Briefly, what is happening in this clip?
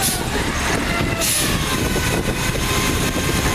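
CNG-powered Peterbilt 320 garbage truck running as it drives up, with a whine that glides up and down in pitch over the engine noise.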